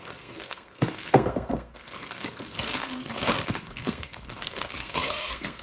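Clear plastic sleeve around a rolled canvas crinkling and rustling as it is pulled out of a cardboard box and handled, with a sharp crackle about a second in.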